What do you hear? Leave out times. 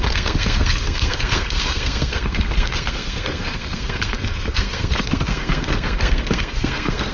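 Privateer 161 enduro mountain bike riding down a rocky, rooty trail.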